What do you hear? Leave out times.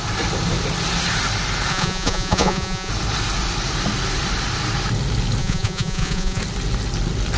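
Boiled mutton pieces sizzling as they fry in hot oil with browned onions in a metal pot. A wooden spoon stirs them.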